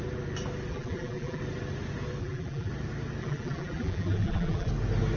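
An engine running steadily with a low hum, growing louder about four seconds in.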